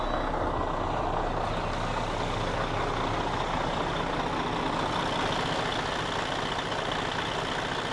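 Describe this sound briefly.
Detroit DD13 inline-six diesel in a Freightliner Cascadia idling steadily just after a start. It is running after the repair: its damaged intake and exhaust camshafts, which had put it out of timing and made a loud internal noise, have been replaced with a complete camshaft housing.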